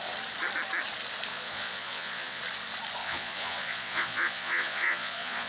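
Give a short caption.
Domestic mallard-type park duck quacking in short runs of two to five quick quacks, several times over.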